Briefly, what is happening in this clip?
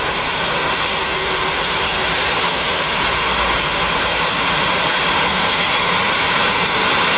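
Airbus H145 rescue helicopter's turbine engines starting up, a whine that rises steadily in pitch.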